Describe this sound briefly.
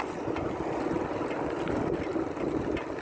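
Wind rushing over a camera microphone on a moving bicycle, mixed with tyre noise on the paved road.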